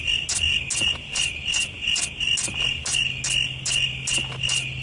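Two pacifiers being sucked in time with each other, making sharp wet clicks at about two a second. Crickets chirp steadily in the background.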